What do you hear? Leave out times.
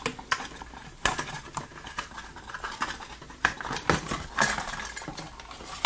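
Cardboard box packaging and a clear plastic sheet being handled and pulled apart: irregular rustling and scraping with sharp light clicks.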